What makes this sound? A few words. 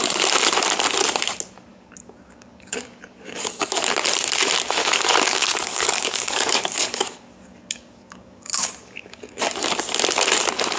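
chewing chips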